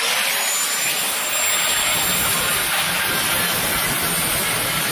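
Electric angle grinder switching on and spinning up, then grinding down flux-core spot welds on a steel lower quarter-panel patch, with a steady high whine.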